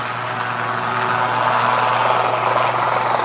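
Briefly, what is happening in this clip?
Helicopter flying in low to land.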